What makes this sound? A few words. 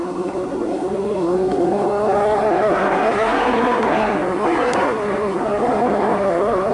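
car engine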